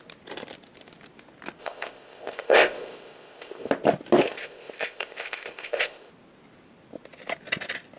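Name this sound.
cardboard packaging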